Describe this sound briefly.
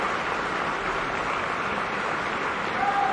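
Audience applauding steadily.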